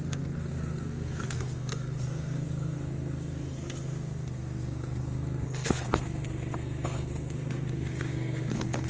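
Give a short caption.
Boat motor running steadily at low speed, a low even drone, with a few light clicks and knocks scattered through it.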